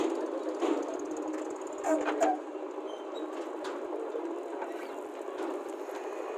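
JCB 3DX backhoe loader's diesel engine running under load as its rear bucket digs into and lifts a load of soil, with scattered knocks and clatter from the bucket and earth. A short, louder pitched sound comes about two seconds in.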